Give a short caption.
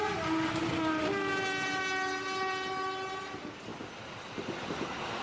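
Indonesian GE diesel-electric locomotive's multi-note horn sounding several long blasts, the 'semboyan 35' long-horn warning signal, over the rumble of its engine as it approaches.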